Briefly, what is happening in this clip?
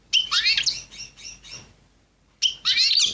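Female European goldfinch in breeding condition calling, in short bursts of rapid, high-pitched twittering chirps with brief pauses between them. These are the calls that breeders play to cock goldfinches to bring them into breeding condition quickly.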